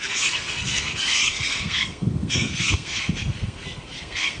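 A flock of birds giving many overlapping high-pitched squealing calls, several a second. A low rumble comes in underneath about two seconds in.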